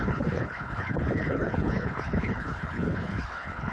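A flock of geese honking, many calls overlapping in a steady chorus.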